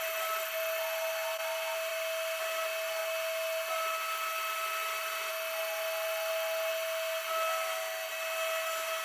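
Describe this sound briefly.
A home-made CNC machine's spindle whines steadily as a small cutter mills and engraves an aluminium plate.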